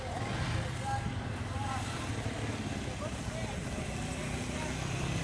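ATV (quad) engines running at low speed on a gravel road, growing louder near the end as a quad drives up.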